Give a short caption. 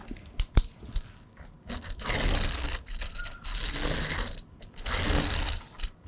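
A pen drawing marking lines along an acrylic quilting ruler onto quilted fusible fleece.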